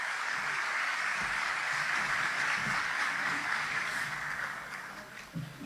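Audience applauding at the close of a speech, a steady even clapping that fades out about five seconds in.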